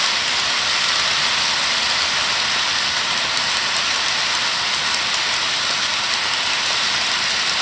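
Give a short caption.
Steady rolling hiss of a long string of HO scale covered hopper cars running along model track.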